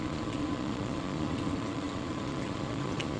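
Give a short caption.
Steady electric-fan hum holding a few fixed tones, with a few faint clicks.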